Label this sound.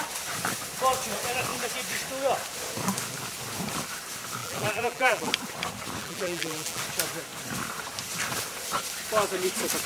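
dog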